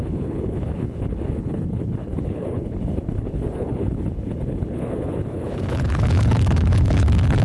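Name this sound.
helicopter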